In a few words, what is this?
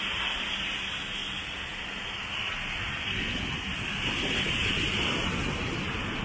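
rain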